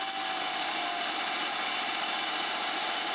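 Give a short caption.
Ford Taurus engine running at a fast idle of about 2,000 rpm with its intake open, while a garden hose sprays water into the throttle body: a steady hiss of spray and air over the engine, its pitch dipping and recovering now and then as water is drawn in. This is water being fed to the running engine to steam carbon deposits out of the combustion chambers.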